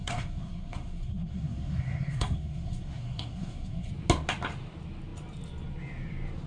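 Scattered clinks and knocks of a steel bowl against a steel plate as a sticky dough-like mixture is scooped by hand onto the plate, with the loudest cluster of knocks about halfway through, over a steady low hum.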